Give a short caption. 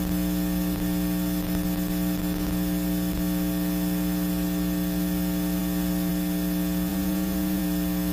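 Steady electrical mains hum with a few faint crackles now and then, and no other sound.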